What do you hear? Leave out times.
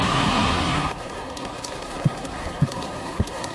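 Road noise inside a vehicle's cabin cruising on a paved highway, a steady rushing hum with a faint whine.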